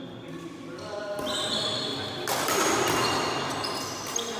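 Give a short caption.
Badminton rally in a reverberant hall: repeated sharp racket strikes on the shuttlecock, with short high squeaks of shoes on the wooden court.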